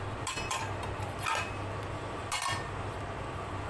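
Stainless-steel bowl and plate clinking against each other, about four sharp clinks with a brief metallic ring, the last one doubled.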